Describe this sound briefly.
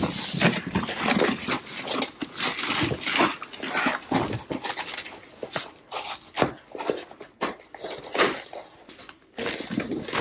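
Ruggable rug pad and washable rug cover being unrolled, dragged and spread over a wood floor.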